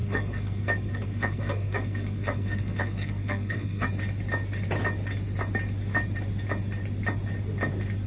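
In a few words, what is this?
ticking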